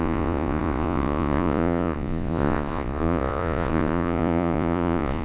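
2015 Yamaha YZ250F's single-cylinder four-stroke engine under riding, its pitch climbing and dropping several times as the throttle is opened and closed.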